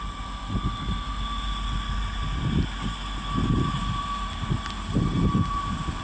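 Northern diesel multiple unit pulling away from the platform, its engine and transmission giving a steady high whine. Irregular gusts of wind buffet the microphone and are the loudest part.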